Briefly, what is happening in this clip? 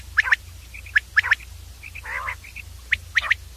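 Common quail calling over and over.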